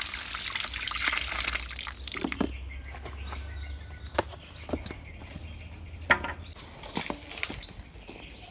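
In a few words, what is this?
water tap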